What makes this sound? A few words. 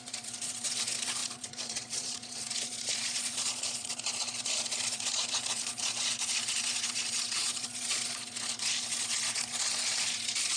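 paper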